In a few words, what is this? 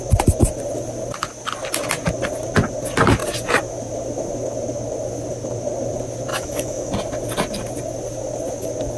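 slime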